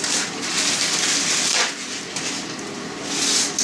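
Paper towel pulled off a kitchen roll and torn off with one sharp snap a little under two seconds in, then the paper rustling as it is wiped across the mouth near the end.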